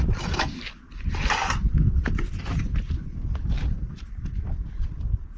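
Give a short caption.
Wind buffeting the microphone as an uneven low rumble, with scattered knocks and rustles of pots and other objects being handled.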